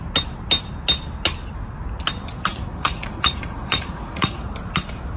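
Hammer blows on a metal tent peg: a run of sharp, ringing metallic strikes about three a second, pausing briefly near two seconds in, then going on a little slower.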